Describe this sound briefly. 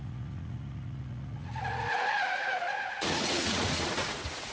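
Vehicle engine sound running steadily, its tone switching abruptly several times.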